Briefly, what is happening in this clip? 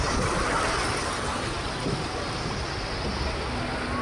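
Small waves lapping and swishing in shallow sea water.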